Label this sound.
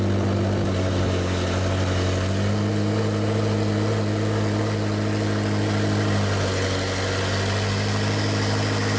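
car engine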